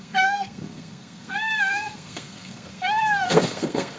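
Orange tabby cat meowing three times, short wavering calls about a second and a half apart, with some rustling near the end.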